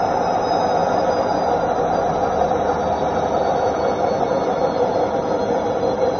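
Indesit IWC71252 washing machine on its spin cycle: the drum and motor give a steady, loud whirring rumble, with a thin high whine that slowly drops in pitch.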